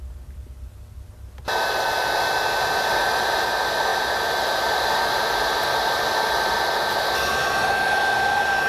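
Electric heat gun switched on about one and a half seconds in and running steadily, a blowing rush with a steady whine, used to shrink tubing on a wiring connection; switched off at the end, its pitch starting to fall as the fan winds down.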